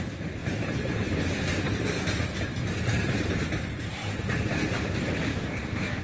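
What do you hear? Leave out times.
Container freight train's wagons rolling past close by: a steady, loud rolling noise with a rhythmic clickety-clack of wheels over the rails.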